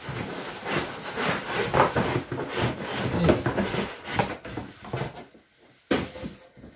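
Cardboard box being handled and lifted off a molded pulp packaging insert: a busy run of cardboard scraping, rubbing and knocking, then one sharp knock near the end as things are set down.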